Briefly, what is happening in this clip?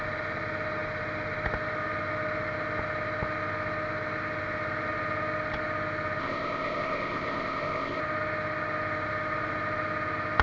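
Livestock feed mixer wagon running steadily, with a drone made of a few even tones, while it mixes a load of silage and haylage into a total mixed ration for milk cows.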